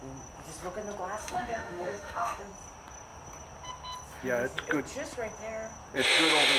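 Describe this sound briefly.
Radio static.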